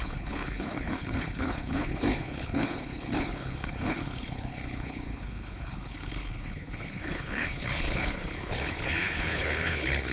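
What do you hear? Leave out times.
ATV engine running as it is ridden, its pitch rising and falling with the throttle.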